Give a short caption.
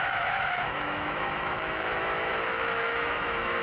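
BMW E46 M3's straight-six engine heard from inside the cabin at speed, its pitch rising and falling with the revs.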